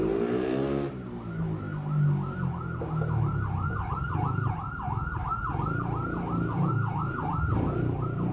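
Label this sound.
siren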